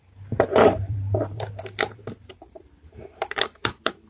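Plastic Lego bricks being handled and pressed together: a series of sharp clicks and snaps, the loudest about a second in.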